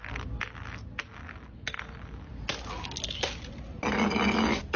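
A glass jar of pickled food breaking on stone tile steps, with a series of sharp clinks and cracks of glass and a louder burst of breaking and scattering near the end.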